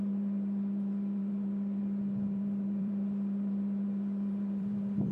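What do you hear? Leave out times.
A steady, low-pitched hum, the loudest sound throughout, with a few soft taps and rustles as spring-roll wrappers are peeled, filled and rolled on plastic plates.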